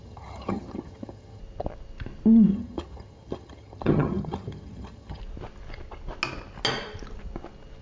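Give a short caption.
Eating sounds: a metal spoon clinking and scraping against ceramic bowls and a plate, with chewing.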